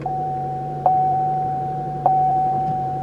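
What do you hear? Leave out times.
2015 Chevy Cruze LTZ's 1.4-litre turbocharged four-cylinder catches on push-button start and settles into a steady idle.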